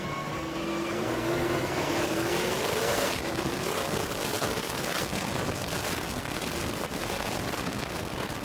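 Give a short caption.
Off-road prerunner truck's engine accelerating hard up through the gears, its pitch climbing and dropping back at each upshift, heard from inside the cab.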